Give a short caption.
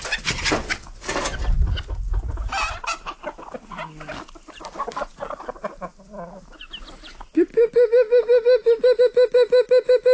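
Hens clucking.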